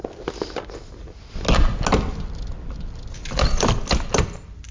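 A bunch of keys jangling and clinking in three short bursts, the second and third louder.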